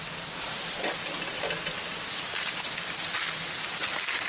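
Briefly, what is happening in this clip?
Clicks, clacks and short rattles of a Maxbutane Fold Range folding butane camping stove being unfolded by hand, as its metal pot-support arms are swung out and locked and its lid flipped open.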